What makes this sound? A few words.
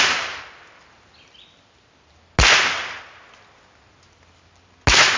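rifle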